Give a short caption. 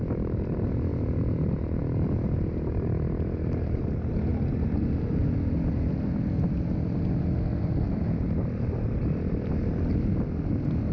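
Trail motorcycle engine running under way, its note rising and falling a little with the throttle, mixed with wind rushing over the microphone.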